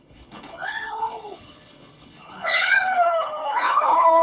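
People imitating a cat, meowing in drawn-out, sung, pitched glides: a short meow about a second in, then a longer, louder run of meows from about two and a half seconds.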